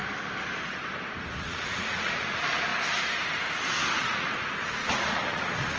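Ice hockey play in an indoor rink: skates scraping the ice under the hall's steady din, with a short sharp knock about five seconds in.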